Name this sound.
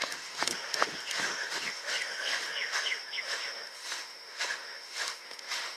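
footsteps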